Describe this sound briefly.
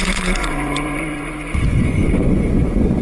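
Rally car passing a ground-level microphone at speed on a gravel stage.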